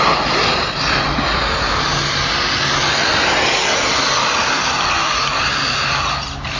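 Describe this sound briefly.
1/8-scale RC buggy with a 1900 kV brushless motor on a Spektrum 130 A ESC, run on 4S, being driven: the motor whine rises and falls with the throttle, mixed with gear and tyre noise on concrete.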